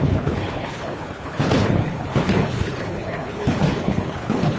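Aerial fireworks shells bursting in a string of sharp bangs: the first about one and a half seconds in, two close together around two and a half seconds, and two more near the end, with a low rumble between them.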